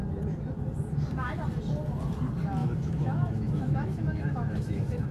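Steady low rumble of a passenger train running, heard from inside the carriage, with indistinct voices of passengers talking over it.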